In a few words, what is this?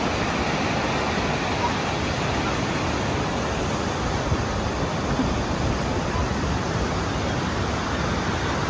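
ocean surf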